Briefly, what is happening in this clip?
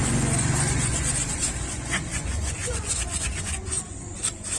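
Stiff paintbrush scrubbing a power amplifier's circuit board.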